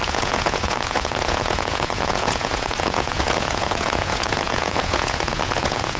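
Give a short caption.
Steady rain falling on leaves: a dense patter of drops.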